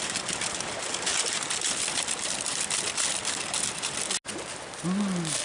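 Wood cooking fire crackling and rustling while it is fanned with a bundle of dry bamboo strips: a dense, irregular run of sharp crackles. About three-quarters of the way through it cuts to the steady rush of river water.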